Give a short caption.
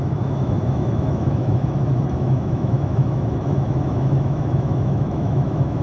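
Steady in-flight cabin noise of a Boeing 787-9: a dense rush of airflow and engine noise heard from inside the cabin.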